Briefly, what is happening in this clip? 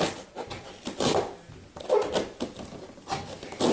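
Cardboard mailing box being handled and moved about: several irregular knocks and scrapes, about five in all.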